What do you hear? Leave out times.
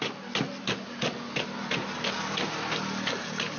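Wooden pestle pounding green papaya salad (som tam) in a deep mortar.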